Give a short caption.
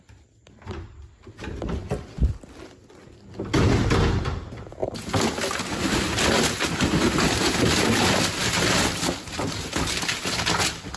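Cardboard, plastic wrap and paper scraps rustling and crumpling as recycling is tipped into a bin.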